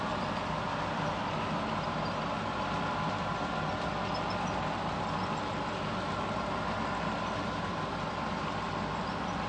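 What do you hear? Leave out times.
HO scale double-stack container train rolling past close by, a steady rumble of the well cars' wheels on the track with a faint whine.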